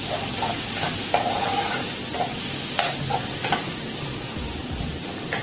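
Chopped tomato, onion, garlic and ginger sizzling in oil in a frying pan, being sautéed until soft. A metal spoon stirs them, scraping and clicking against the pan a few times.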